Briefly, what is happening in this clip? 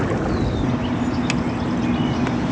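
Boat's electric trolling motor running with a steady hum, holding the boat against the current.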